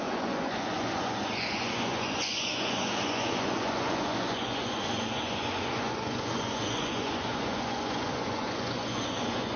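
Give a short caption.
Several go-kart engines running hard as the karts lap an indoor track inside an enclosed concrete hall. The dense, steady engine noise swells and fades as karts pass.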